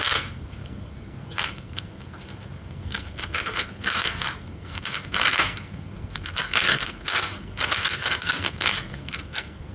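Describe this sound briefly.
A plastic 4x4 speedcube, a Cosmic Wuque M, being turned fast by hand: quick flurries of clicking, clacking layer turns with short pauses between them.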